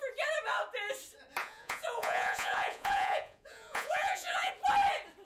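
A woman's loud, high-pitched voice in exaggerated, emotional vocalising, with a couple of sharp smacks about a second in.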